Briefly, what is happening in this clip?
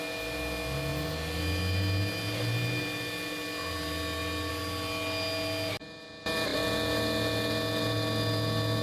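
Steady electrical hum made up of several held tones.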